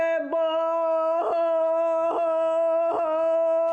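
A woman singing a Sakha toyuk, holding one long, steady note with brief catches in the voice about once a second: the throat ornaments typical of toyuk singing.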